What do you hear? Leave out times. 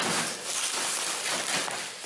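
Rustling and crackling of a clear plastic bag and loose puffed corn snacks being scooped up by hand off a concrete floor, full of small crunches and clicks.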